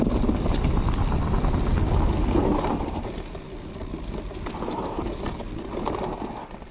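Mountain bike running fast down a dirt single track: knobby tyres rolling over dirt and dry leaves, the bike clattering and ticking over bumps, with wind rumbling on the camera microphone. It eases off in the middle and picks up again with a knock near the end.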